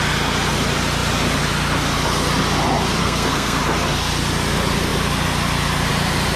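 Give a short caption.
Gas pressure washer with a Honda GX200 single-cylinder engine running steadily, with the hiss of the high-pressure spray striking the tractor's tyres and rims.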